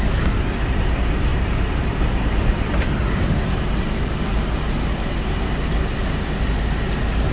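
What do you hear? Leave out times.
Steady low rumble and hiss of a Honda Accord 2.4 heard from inside the cabin with the engine running.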